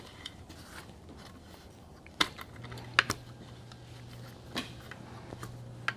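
Small metallic clicks and taps of a wrench working the bolts on an aluminium battery-tray clamp as they are tightened, with a few sharper clinks in the middle.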